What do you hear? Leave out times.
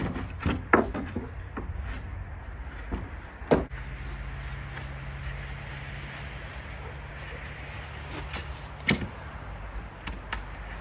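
Wooden planks knocking and clattering against each other as they are handled and set in place.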